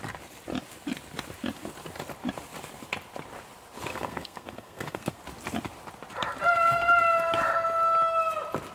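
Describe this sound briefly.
Pigs grunting in short, low bursts as they root around fresh hay.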